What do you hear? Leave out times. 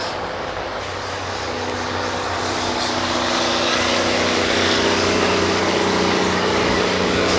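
A heavy truck's diesel engine drones as it drives along the snowy highway.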